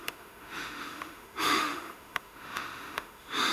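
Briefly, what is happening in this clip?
A person breathing hard.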